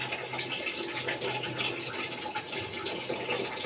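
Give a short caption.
Milk boiling hard in a nonstick pan on a high gas flame, bubbling and crackling steadily as it is boiled down. A flat spatula stirring it adds a few scrapes and ticks against the pan.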